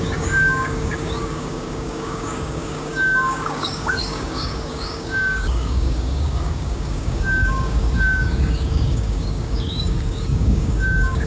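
Birds calling: a short two-note whistle, the first note higher and the second lower, repeated every couple of seconds, with faint quick high chirps among them. Under it is a steady low hum, and a low rumble comes in about halfway through.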